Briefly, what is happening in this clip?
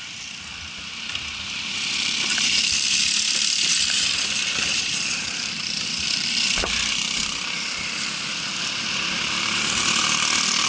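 Briggs & Stratton LO206 four-stroke single-cylinder kart engine running loud at speed.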